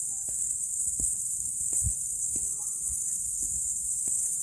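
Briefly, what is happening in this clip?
Steady high-pitched drone of insects in the surrounding scrub.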